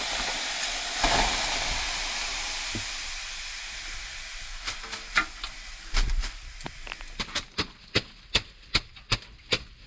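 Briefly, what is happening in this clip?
Wind gusting against the microphone on a stormy shore.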